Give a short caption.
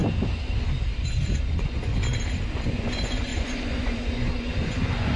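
Trek Roscoe 8 mountain bike riding over a rough dirt trail: a steady rumble of tyres on dirt, with the chain and frame clattering and clinking over bumps.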